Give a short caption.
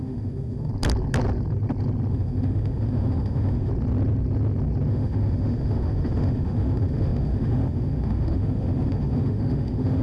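Steady low rumble of a Carrera CX bike riding on the road: tyre noise, frame vibration and wind picked up by a handlebar-mounted action camera.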